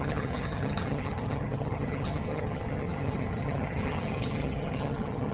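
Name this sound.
pouring liquid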